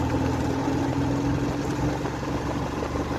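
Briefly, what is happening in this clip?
Motorcycle engine running steadily under way, with road and wind noise.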